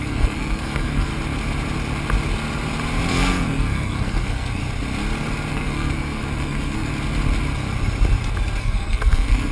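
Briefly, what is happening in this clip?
Quad bike (ATV) engine running while riding a rocky dirt track.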